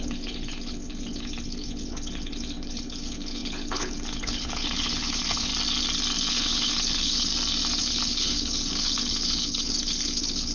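Hot oil sizzling in a cast iron skillet as breaded panfish (bluegill) pieces are laid in to fry. The sizzle is steady and grows louder about halfway through, as the pieces go in.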